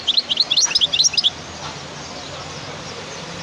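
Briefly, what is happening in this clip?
European goldfinch singing.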